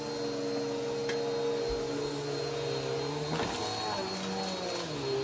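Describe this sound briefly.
Upright bagless vacuum cleaner running over carpet.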